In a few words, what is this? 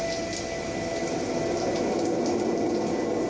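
shower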